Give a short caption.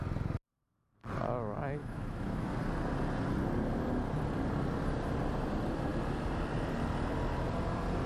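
Yamaha Sniper underbone motorcycle engine running under way with wind and road noise.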